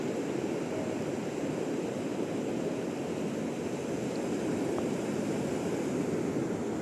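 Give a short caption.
Sea surf on a sandy beach.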